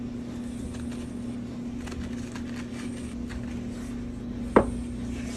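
Low steady hum of room tone, with one short knock about four and a half seconds in.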